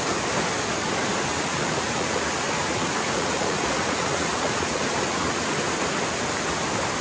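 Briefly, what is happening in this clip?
Mountain stream swollen by heavy rain, flowing fast and roaring: a steady, even rush of water with no breaks or changes.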